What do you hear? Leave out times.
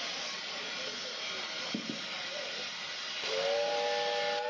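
Bagnall 0-4-0 saddle tank steam locomotive with a steady hiss of escaping steam.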